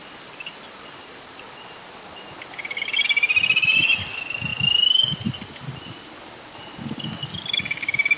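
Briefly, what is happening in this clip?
A chorus of spring peepers: many short, high, rising peeps, overlapping and repeating.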